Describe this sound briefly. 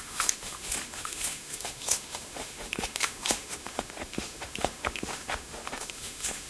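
A person biting into and chewing crispy deep-fried food, a dense run of sharp crunching crackles with short pauses between bites.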